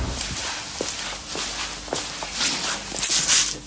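Footsteps on a concrete garage floor as a person walks along a car, with a few light clicks and soft rustles that are a little louder near the end. A heavy thump just before fades away at the start.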